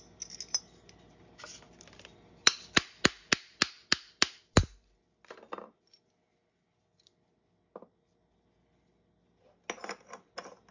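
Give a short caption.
Sharp metallic clicks and taps as a metal hole-punch die set is handled on a wooden workbench.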